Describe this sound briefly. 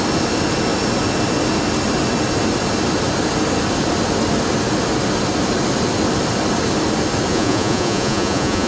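Steady flight-deck noise of a Boeing 737-200 on approach: an even rush of airflow and its Pratt & Whitney JT8D-17A jet engines.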